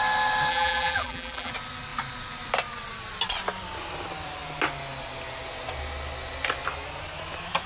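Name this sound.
microwave oven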